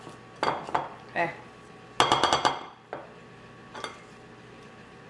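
A cookie scooper knocking and scraping against a glass mixing bowl of cookie dough as the sides are scraped down: a few short clinks and knocks, with a louder clattering rattle about two seconds in.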